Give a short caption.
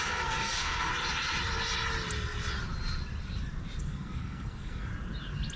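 Electric ducted-fan motor of a Boomerang RC Mini Viper model jet in flight.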